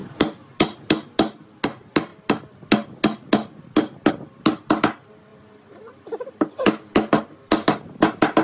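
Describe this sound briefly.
A hammer striking the top wooden board to drive it down onto the glued edge and alignment pins of the board below.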